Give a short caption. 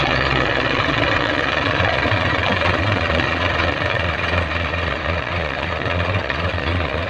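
Diesel farm tractor engine running under load as it pulls a plough through soil, its pitch shifting up and down.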